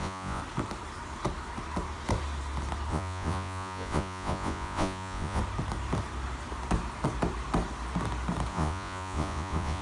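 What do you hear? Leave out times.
Fingertips and nails tapping quickly and irregularly on a pool brick: a dense, continuous run of light taps.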